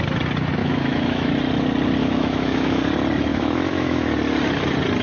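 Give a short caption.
ATV (quad bike) engine running under way. The engine note is steady.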